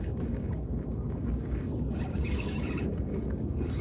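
Steady low rumble of wind on the microphone, with a faint whirring of a fishing reel being wound for about a second, around two seconds in.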